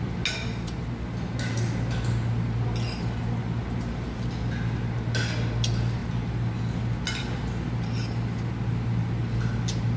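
Metal spoon and fork clinking and scraping on a ceramic plate while eating, a dozen or so short clinks scattered irregularly, over a steady low hum.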